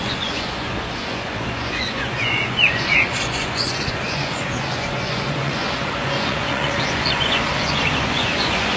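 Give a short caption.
Steady outdoor background noise from the camera's own microphone.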